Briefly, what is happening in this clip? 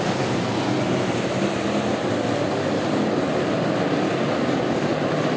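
Several dirt-track stock cars racing around the oval together: a steady, loud drone of multiple engines running at speed.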